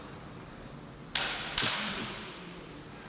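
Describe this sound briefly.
Bamboo shinai cracking sharply in kendo exchanges.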